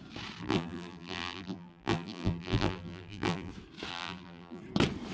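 Aerial firework shells bursting in a display, heard as about eight sharp bangs at irregular intervals, with a hiss between them. Three bangs come in quick succession near the end.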